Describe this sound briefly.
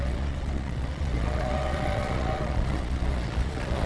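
110 HP Case steam traction engine travelling slowly past, a steady low rumble.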